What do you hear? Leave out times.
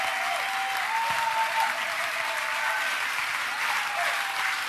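Theatre audience applauding steadily, a dense, even clapping that holds at one level throughout.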